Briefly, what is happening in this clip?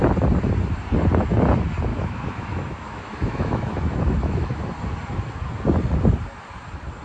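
Gusty wind buffeting the microphone: an uneven low rumble with irregular loud surges throughout.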